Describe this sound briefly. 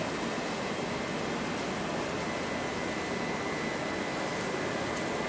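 Steady hum and hiss of a metro train standing at the platform with its doors open, its rooftop air-conditioning running, with a thin steady high whine throughout.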